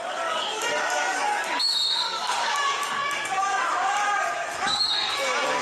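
Spectators and coaches shouting in a gym hall during a wrestling bout, with thumps on the mat and two short high squeaks, about one and a half seconds in and near the end.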